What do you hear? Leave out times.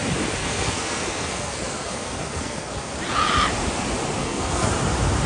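Ocean surf washing in on a beach, with wind buffeting the microphone.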